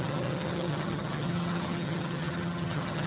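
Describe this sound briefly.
Light rain on a glass skylight: a faint, steady hiss with scattered ticks of single drops, over a low hum.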